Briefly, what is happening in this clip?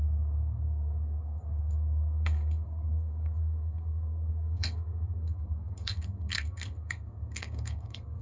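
Flint being pressure flaked with an antler flaker: scattered sharp clicks as small flakes snap off the biface's edge, over a steady low hum.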